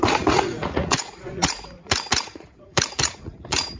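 AR-style semi-automatic rifle firing a rapid string of about ten sharp shots, often as quick pairs, with a short high metallic ring after several of them.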